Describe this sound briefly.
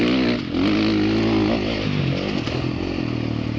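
Motocross dirt bike engine heard from on board while riding a track, its pitch repeatedly rising and falling as the throttle is opened and closed.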